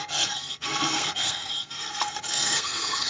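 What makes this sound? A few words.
whetstone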